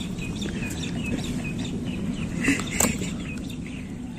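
Outdoor ambience of birds calling, with short repeated chirps and a couple of louder calls about three seconds in, together with one sharp click.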